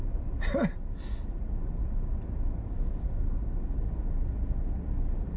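Steady low hum inside the cabin of a car stopped in traffic, its engine idling. A short voice sound breaks in about a second in.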